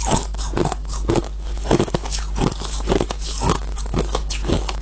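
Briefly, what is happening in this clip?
Crunching ice: biting chunks off a block of frozen ice and chewing them, a dense run of crisp cracks and crackles close to a clip-on microphone, over a low steady hum.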